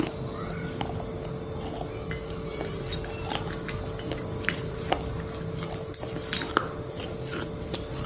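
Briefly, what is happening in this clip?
Crunching and chewing of broken fired clay (diya and clay-pot pieces) in the mouth.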